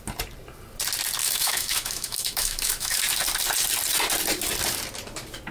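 Foil wrapper of a Panini Flux basketball card pack crinkling as gloved hands tear it open. It starts about half a second in and dies away near the end.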